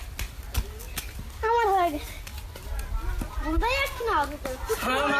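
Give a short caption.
Children's high-pitched voices shouting and calling out to each other in an outdoor game.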